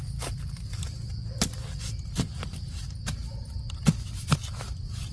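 A handful of sharp snaps and crackles at uneven intervals, the loudest two about four seconds in, over a steady high insect drone and a low rumble.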